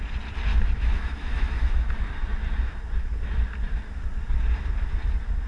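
Wind buffeting the microphone of a mountain bike's action camera as the bike rolls fast down a dirt singletrack, a deep rumble with a hiss that rises and falls.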